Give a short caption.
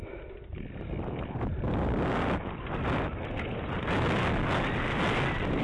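Wind rushing over a helmet-camera microphone on a downhill mountain bike run, mixed with the knocks and rattle of the bike over rough trail.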